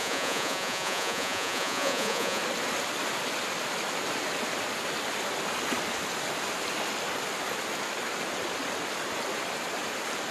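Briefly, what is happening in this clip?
Floodwater from a breached river embankment rushing fast across flooded ground and a road, a steady, unbroken roar of running water.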